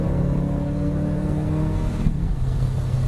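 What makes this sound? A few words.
car engine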